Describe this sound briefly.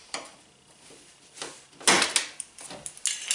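Plastic door-panel trim clip being worked out of a car door, with the loose door panel handled against it: a run of sharp plastic clicks and clatters.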